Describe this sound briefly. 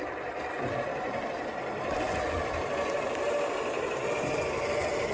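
Two Traxxas TRX-4 RC crawlers running on Deep-Terrain Traxx track units, with a steady whir from their electric motors, gears and tracks.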